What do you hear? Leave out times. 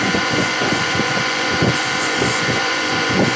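Wood lathe running with a steady motor hum while a hand-held chisel scrapes and cuts the spinning wood in short, irregular strokes.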